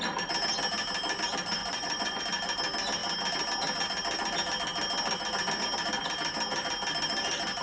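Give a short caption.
Antique hand-cranked magneto telephone ringing its twin bell gongs as the crank is turned: a loud, continuous fast trill.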